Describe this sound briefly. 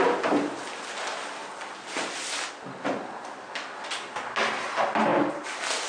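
Hands handling things on a desk.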